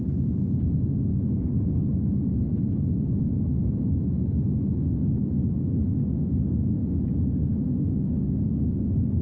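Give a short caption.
Steady low roar inside an airliner's cabin during the climb after takeoff: jet engines and rushing air.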